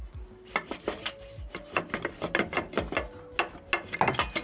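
Irregular metallic clicks and clanks of hand tools and parts being worked at an engine's exhaust manifold, a string of sharp knocks that grows busier and louder near the end.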